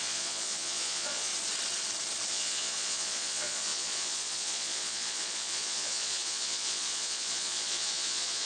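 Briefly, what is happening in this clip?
Beef burger patties sizzling steadily in hot fat in a frying pan, a loud, even, high hiss.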